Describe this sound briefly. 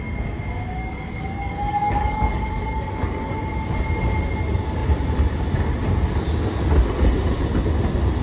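A Hiroden Green Mover Max articulated low-floor tram passes close by. Its wheels rumble heavily on the street track, with a few sharp clacks over the rail joints.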